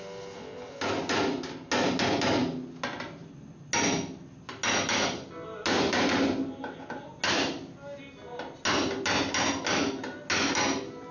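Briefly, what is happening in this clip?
Hammer blows on a steel chasing punch held against copper sheet, in quick runs of a few blows with short pauses, each blow ringing briefly.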